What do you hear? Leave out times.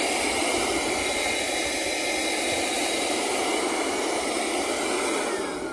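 Ryobi P755 18-volt cordless workshop blower running steadily on its high speed, a loud airy rush with a faint fan whine, blowing leaves across grass.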